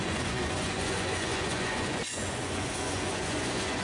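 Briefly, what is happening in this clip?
Freight train cars rolling past, steel wheels on the rails making a loud, steady rumble and clatter.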